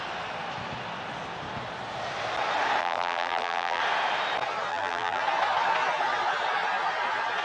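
Stadium crowd noise, a steady din that grows louder about two seconds in.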